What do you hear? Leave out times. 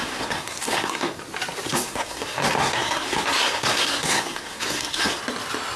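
A cardboard gift box being opened by hand.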